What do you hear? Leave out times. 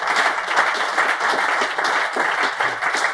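Audience applauding.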